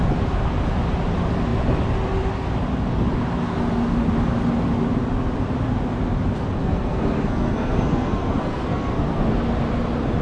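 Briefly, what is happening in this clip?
City street traffic, a steady rush of passing vehicles with engine hum.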